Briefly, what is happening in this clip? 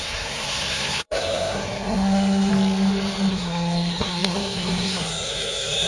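Model Pitts biplane's engine running in flight.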